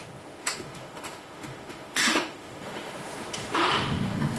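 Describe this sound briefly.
Metal and plastic parts of an electric coffee grinder being handled and fitted together by hand: a string of short clicks, taps and knocks.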